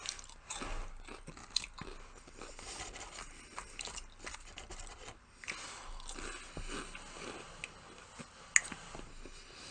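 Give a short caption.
Close-up chewing and crunching of fried fast food, Burger King onion rings and chicken nuggets, in irregular bites, with a couple of sharp clicks along the way.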